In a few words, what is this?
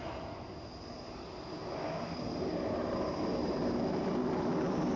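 aircraft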